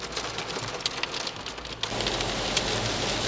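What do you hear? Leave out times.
Violent thunderstorm downpour with hail drumming on a car's roof and windshield, heard from inside the car.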